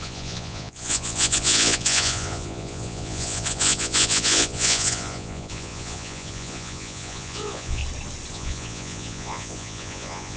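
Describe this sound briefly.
A large kitchen knife chopping a heap of fresh herbs (dill, parsley and long green leaves) on a wooden board.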